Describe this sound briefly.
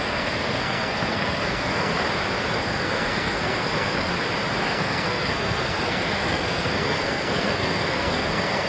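Fast, swollen river running in whitewater, rushing steadily with an even, unbroken noise.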